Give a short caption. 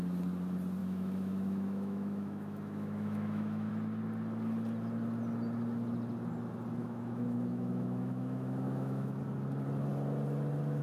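BMW M3 engine heard from inside the car on the move.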